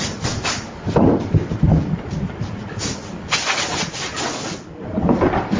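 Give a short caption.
Sawn wooden blocks being handled on a wooden tabletop: set down and knocked against each other, with several longer scraping slides.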